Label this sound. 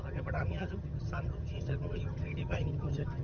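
car interior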